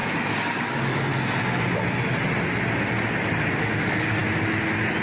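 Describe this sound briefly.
Steady traffic noise from a nearby road.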